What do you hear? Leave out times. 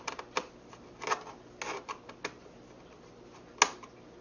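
Irregular small clicks and ticks of a Phillips screwdriver working the screws out of a laptop's plastic memory-compartment cover.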